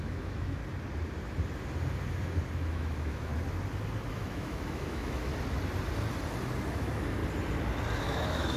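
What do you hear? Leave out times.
Road traffic in a slow city queue: a steady low rumble of car engines idling and crawling.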